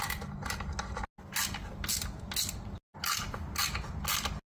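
Socket ratchet clicking in short runs as the acorn nuts on a Honda engine's valve cover are turned off, over a low steady hum.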